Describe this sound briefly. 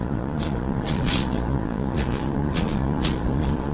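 Disposable plastic gloves crinkling in quick, irregular crackles as hands fold and press a filled pancake, over a steady low hum.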